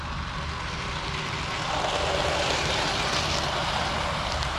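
HO scale model Southern Pacific passenger train rolling along the track, its running noise growing louder about two seconds in as the cars come close, with a few light clicks near the end.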